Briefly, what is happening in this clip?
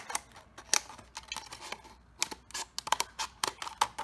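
Scissors cutting through a thin plastic water bottle: an irregular run of short, sharp snips with the plastic crackling.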